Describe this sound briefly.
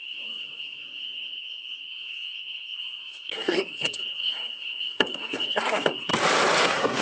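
Chorus of spring peepers, a steady high-pitched peeping of many frogs at once.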